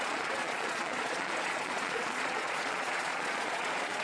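Huge concert crowd applauding in a long ovation: dense, steady clapping from thousands of hands, unbroken and even in level.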